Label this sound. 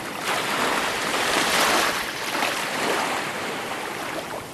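ocean waves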